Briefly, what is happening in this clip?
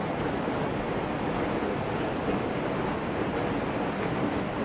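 Steady rain falling, an even hiss that does not change.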